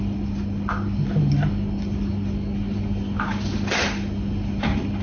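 A steady low hum under a few light clicks and knocks; the loudest is a single sharp knock about three and a half seconds in, with a smaller one a second later.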